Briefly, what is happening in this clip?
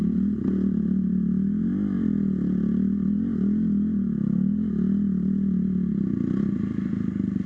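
Dirt bike engine running continuously on an off-road trail ride, its pitch rising and falling as the throttle is opened and closed.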